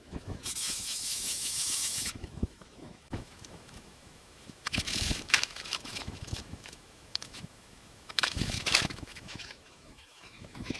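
Aerosol spray adhesive hissing from the can in one spray of about a second and a half. It is followed twice by the rustle and tap of cardboard pieces being handled and pressed down on newspaper.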